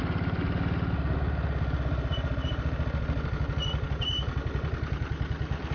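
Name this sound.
motorcycle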